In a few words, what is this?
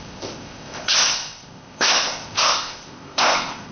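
paintbrush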